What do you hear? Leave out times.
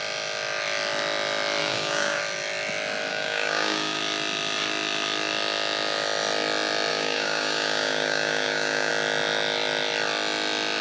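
Andis two-speed electric dog clipper with a #10 blade running with a steady buzz as it shaves a dog's face.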